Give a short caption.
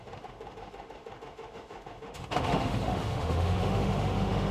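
Cessna 172's four-cylinder piston engine being started, heard from inside the cabin.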